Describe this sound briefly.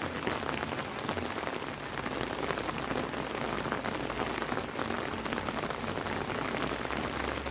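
Steady rain falling on grass and a wet paved road: an even, dense patter that keeps up without a break.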